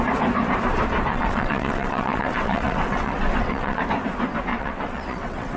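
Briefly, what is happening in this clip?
Steam locomotive working a passenger train across a long railway bridge.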